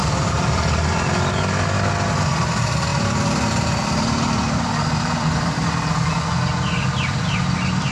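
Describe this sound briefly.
Small motorcycle engine running as it passes along a road.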